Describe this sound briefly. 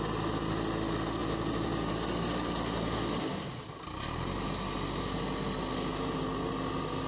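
JCB 3DX backhoe loader's diesel engine running steadily as the machine works over a soil pile.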